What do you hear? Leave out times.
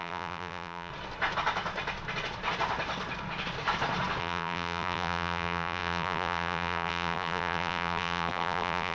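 Miniature steam locomotive modelled on a New York Central Niagara hauling loaded passenger cars, approaching and running past close by. A rapid clatter of wheels over the rail joints grows louder and stays loud while the carriages pass.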